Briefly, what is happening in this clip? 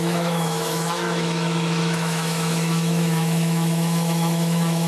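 Mirka random orbital sander fitted with a coarse 80-grit disc, running with a steady hum while sanding the carved wooden back of a guitar body.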